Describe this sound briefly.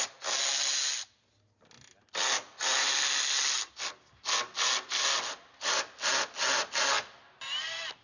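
Power tools working on a Jeep's fender bodywork.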